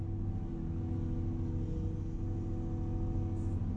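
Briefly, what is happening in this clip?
Caterpillar excavator's diesel engine running steadily, heard from inside the operator's cab while the machine is worked.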